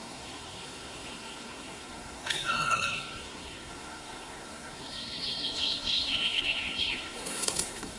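Forest songbirds singing over a steady faint hiss: a short phrase of falling notes about two and a half seconds in, then a longer rapid trill that drops in pitch about five seconds in, followed by a few sharp short calls.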